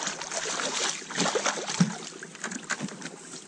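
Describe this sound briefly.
Small knocks and clicks of gear handled aboard a fishing kayak.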